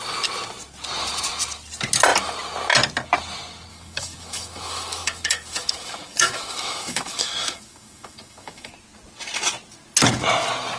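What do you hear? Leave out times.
Metal hand tools clinking and knocking: a breaker bar with extensions and an O2 sensor socket being worked onto an oxygen sensor deep in the engine bay, with rustling between the knocks. There are several sharp clinks.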